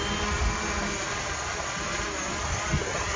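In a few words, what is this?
drone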